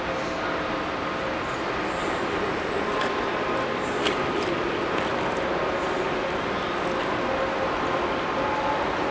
Trainstation, Flughafen, Squaire, Frankfurt am Main, Deutschland - Empty trainstation with some voices
In this recording a man is asking for money: Haben Sie vielleicht an Finanzen, was nur durch den Tag helfen könnte. And later: Alles ein bischen haarig so seit Corona. Na Guten Tag. Begging is forbidden at German train stations. The same guy will later be thrown out of Terminal 1 (also recorded, hear there...)
Hessen, Deutschland, 24 April 2020